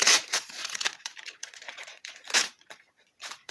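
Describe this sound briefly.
Sticky lint-roller paper being handled and peeled, crinkling and tearing in irregular bursts with short pauses.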